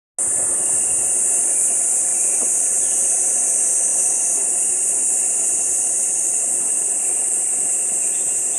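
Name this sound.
cicada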